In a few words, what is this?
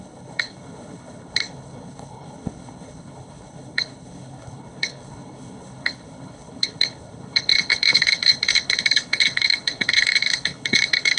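Geiger counter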